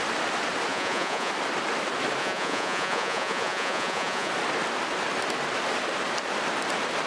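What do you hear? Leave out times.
River rapids rushing over rocks: a steady, loud wash of water with no break.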